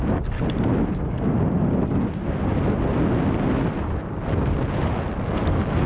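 Mountain bike riding fast down a dirt trail: wind buffeting the camera microphone over the rumble of the tyres on dirt, with a few light rattles from the bike.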